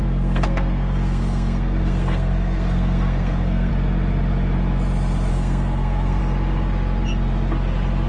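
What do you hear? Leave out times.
Diesel engine of a Mahindra 1626 compact tractor running steadily while its backhoe digs, with a few short clunks scattered through.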